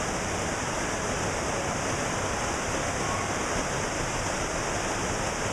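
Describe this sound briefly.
Water from an indoor sheet-wave surf machine rushing steadily up its ride surface, a constant even roar of spraying water.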